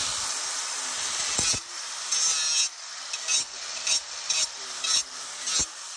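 Angle grinder chamfering the cut end of an orange plastic drain pipe, its disc grinding the plastic steadily for about two seconds and then in a series of short passes. The edge is being smoothed off so that the pipe slides into its connector without butting up.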